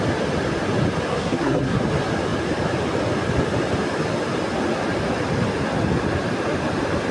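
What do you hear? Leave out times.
Steady roar of a large waterfall in heavy flow, water pouring over rock and crashing into whitewater below.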